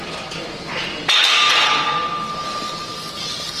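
Barbell clanging against a steel squat rack, one sharp metal strike about a second in that rings on and fades over about two seconds.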